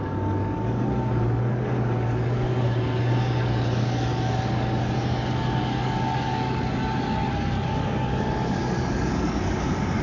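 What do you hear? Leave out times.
Steady engine and motor noise from vehicles alongside a Boeing 747 under tow.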